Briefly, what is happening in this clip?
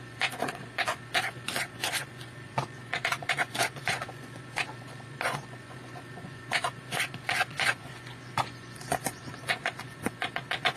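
Kitchen knife slicing okra and eggplant on a plastic cutting board.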